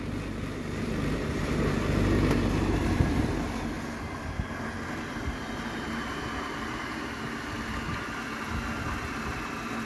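Electric motor and the generator it drives running steadily, with the bulbs it powers lit as load. A faint whine slowly falls in pitch over the second half.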